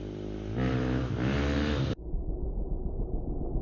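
Dirt bike engine coming up the trail, revving higher about a second in. About two seconds in the sound changes abruptly to a rough, muffled low rumble.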